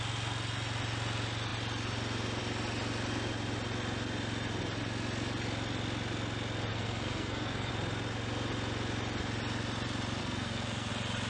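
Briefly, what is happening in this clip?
Garden tractor engine of an International Harvester Cub Cadet running steadily, a constant low hum.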